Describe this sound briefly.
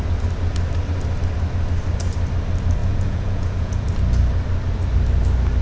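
Steady low hum of background noise, with a few faint computer keyboard clicks as a word is typed.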